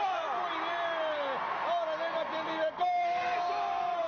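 A Spanish-language TV sports commentator shouting excitedly in long, drawn-out calls over crowd noise as a volleyball rally ends in a point.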